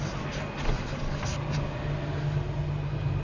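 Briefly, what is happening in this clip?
A steady low hum.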